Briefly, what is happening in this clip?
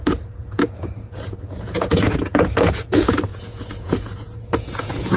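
Irregular clicks, knocks and scrapes of plastic being handled: a cabin air filter slid into its housing behind the glove box, and the housing cover clipped back on.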